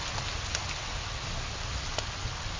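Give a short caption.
Wood fire crackling in a fireplace: a steady hiss with scattered sharp pops and snaps over a low rumble.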